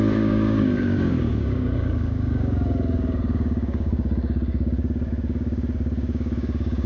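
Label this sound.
ATV engine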